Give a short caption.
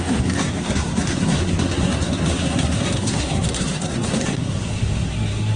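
Hot rod and muscle car engines running at idle and driving past, with a heavy low rumble that changes abruptly a few times.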